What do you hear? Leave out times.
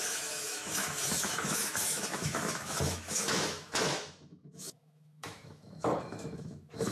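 Beetleweight combat robot with its blade spinning at speed, a steady loud whir full of rattling and clattering as it jolts around a wooden test box.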